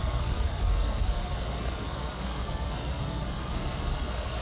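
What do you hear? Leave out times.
Toyama Chitetsu 9000-series tram heard from inside the car while running: a steady low rumble of wheels and running gear on the rails, with a faint steady whine above it.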